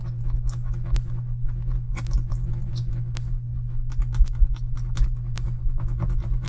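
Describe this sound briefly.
Black silicone spatula stirring a thick, sticky powder-and-sugar slime paste in a glass bowl.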